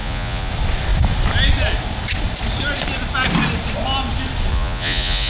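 A short, loud falling vocal cry right at the start, then faint scattered voice sounds and a few soft clicks over quiet outdoor background, with laughter starting near the end.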